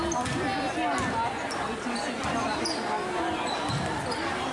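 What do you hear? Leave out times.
Basketball gym noise: crowd chatter, sneakers squeaking on the hardwood and the ball bouncing during live play.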